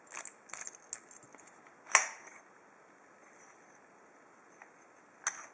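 Metal clicks and light rattling from a large steel padlock being handled with its key in the cylinder. One sharp click comes about two seconds in, and another near the end.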